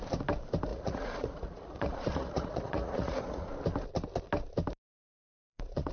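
Rapid, uneven tapping or knocking clicks, several a second, over a low rumble. They cut off abruptly about four and a half seconds in, come back for about a second near the end, then cut off again.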